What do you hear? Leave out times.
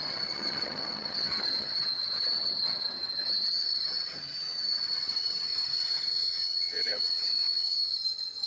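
Slow freight train of flat wagons rolling past, its wheels squealing steadily and high-pitched on the rails over the rumble of the wagons, growing louder as it goes.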